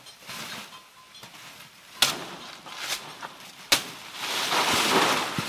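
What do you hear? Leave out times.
Dry banana leaves and undergrowth crackling and rustling as a person pushes through them.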